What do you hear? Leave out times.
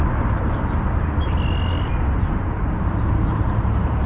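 Steady low rushing of the fast, high river and wind, with faint short bird calls now and then.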